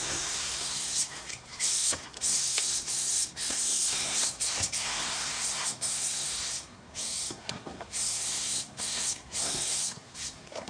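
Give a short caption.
Aerosol spray-paint can hissing in bursts as it paints a wall.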